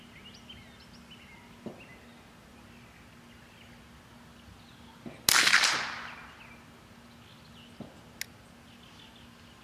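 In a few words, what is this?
rifle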